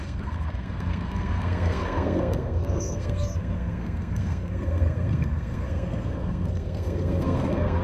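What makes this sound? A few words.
diesel engine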